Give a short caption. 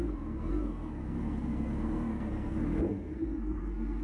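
Suzuki Hayabusa 1300's four-cylinder engine breathing through an aftermarket stainless-steel exhaust tip, heard from the rider's seat.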